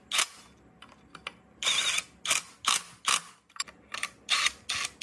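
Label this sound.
hand tool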